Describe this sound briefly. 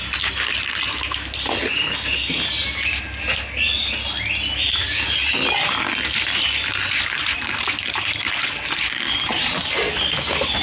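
Thin stream of tap water splashing onto wet concrete while a banana leaf is rubbed by hand and rinsed under it, with irregular small rustles and clicks from the wet leaf.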